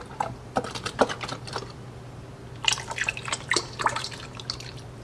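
Whole milk being poured into a pot of melted butter, cream cheese and cream, splashing and dripping in two spells, the second one longer.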